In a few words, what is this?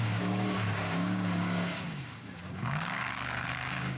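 4x4 vehicle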